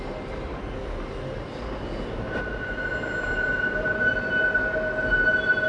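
Subway train running, heard from inside the car: a steady rattling rumble. A steady high whine joins about two seconds in, and a lower tone about a second later.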